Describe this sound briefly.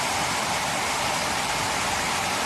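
Waterfall spilling over rocks into a stream bed: a steady, even rush of water.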